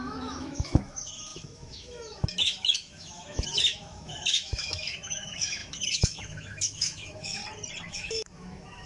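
Ceramic cups set down one by one on a metal tray, a few sharp clinks spread over several seconds, while birds chirp and squawk in the background.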